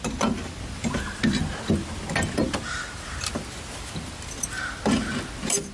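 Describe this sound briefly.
Irregular metallic clinks and knocks from a brake caliper and suspension parts being handled and set against the steering knuckle, with many separate sharp taps and a few louder knocks.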